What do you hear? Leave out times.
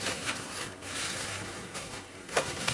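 Plastic cling film crinkling and rustling faintly as hands roll it tightly around a filling.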